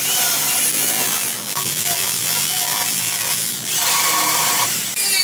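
Electric chainsaw cutting into a dry tree stump, its pitch wavering as it works through the wood, with two short breaks. Near the end an angle grinder starts on the wood, uneven and spiky.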